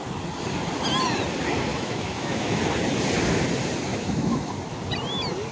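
Surf washing on the shore, with wind buffeting the microphone. A few short, high gull calls come through about half a second in and again near the end.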